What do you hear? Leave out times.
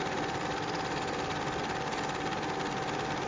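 Steady, unchanging mechanical whir with hiss and a constant high-pitched hum; no train sounds are heard.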